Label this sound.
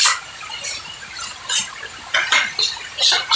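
putty knife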